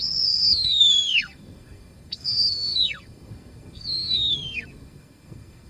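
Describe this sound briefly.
Sheepdog handler's whistle commands directing a working border collie.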